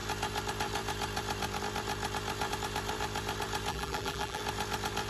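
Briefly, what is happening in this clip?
Motorized bicycle's two-stroke kit engine, fitted with a billet high-compression cylinder head, idling with an even, rapid pulsing beat.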